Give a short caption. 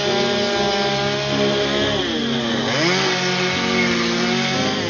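Stihl gas chainsaw running at high revs while cutting into western red cedar. The engine pitch dips and climbs back several times as the throttle is let off and squeezed again between cuts.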